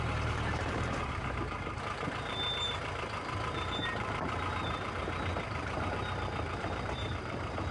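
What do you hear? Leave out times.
Military Mercedes-Benz G-Wagen utility vehicle driving slowly onto a floating pontoon bridge.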